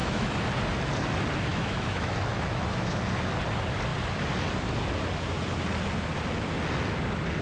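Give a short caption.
Wind rushing over a motorcycle-mounted action camera while riding, with the low drone of a 2014 Yamaha FZ-09's 847 cc three-cylinder engine underneath.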